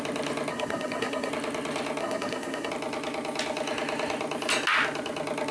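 Stirling engine generator running steadily at speed with no electrical load, a fast, even mechanical beat from its pistons and flywheel. A brief sharp knock about four and a half seconds in.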